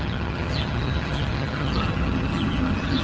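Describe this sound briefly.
Outdoor ambience: a steady low rumble.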